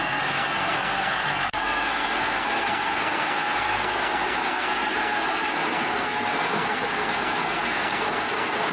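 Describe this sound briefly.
Thaco Forland dump truck's diesel engine running steadily as its hydraulic hoist tips the bed up.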